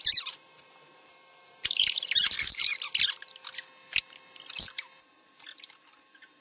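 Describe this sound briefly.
Several bursts of high-pitched squealing giggles.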